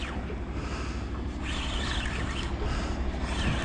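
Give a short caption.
Steady low wind rumble on the microphone over open water, swelling and easing.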